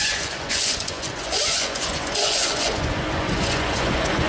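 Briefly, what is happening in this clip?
A run of about a dozen short ratcheting rasps in quick, uneven succession, from hand work on the wiring harness and control board at a pickup truck's frame rail.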